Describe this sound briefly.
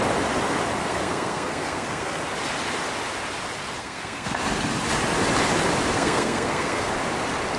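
Ocean surf: waves breaking and washing in.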